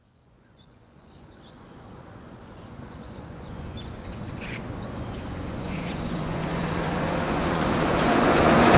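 A vehicle engine and outdoor road noise fade in slowly and grow steadily louder, with a few faint bird chirps. About eight and a half seconds in, a school bus's engine comes in clearly and louder.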